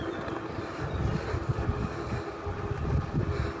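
Wind rushing over the microphone of a moving bicycle, with a steady low rumble from riding over the paved road.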